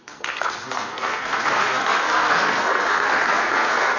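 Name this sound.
applause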